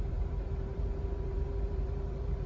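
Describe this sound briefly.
Volvo B7TL double-decker bus's six-cylinder diesel engine and drivetrain running while the bus is under way, heard from inside the passenger saloon. A steady low rumble.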